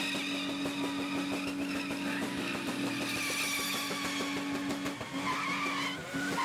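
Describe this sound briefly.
Pickup trucks spinning donuts and drifting: tyres squealing in long wavering screeches over engines held at high revs.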